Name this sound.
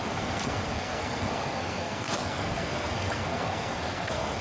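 tool strikes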